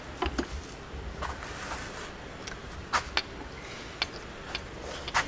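Irregular light clicks and taps of metal hand tools being handled: a hammer taken from a toolbox drawer and its handle set against a connecting rod to tap a piston out of the engine block.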